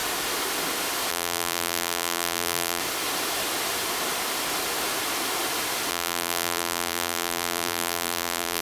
眉溪, 觀音瀑布, 蜈蚣里Puli Township - waterfalls
waterfalls
Zoom H2n MS+XY +Sptial Audio
Puli Township, Nantou County, Taiwan, 13 December